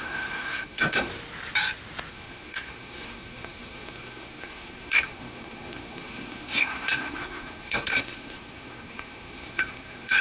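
Patties shallow-frying in ghee in a frying pan with a faint sizzle, while a metal spoon clicks and scrapes against the pan about half a dozen times as the patties are moved.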